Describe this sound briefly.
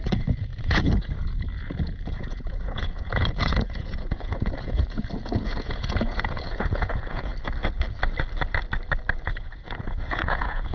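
Muffled underwater noise heard through a waterproof camera housing during a free-dive: water rushing and gurgling against the camera, with scattered clicks and knocks.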